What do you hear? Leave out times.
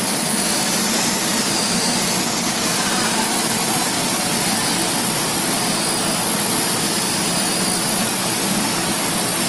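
High-pitched whine of a tiny homemade toy helicopter's motor and rotor, built from eyeglass parts.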